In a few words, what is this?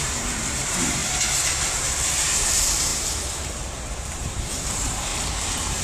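rain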